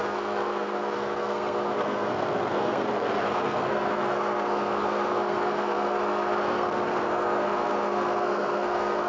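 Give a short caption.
Two-stroke microlight engine running steadily in flight, a constant drone over a rushing hiss.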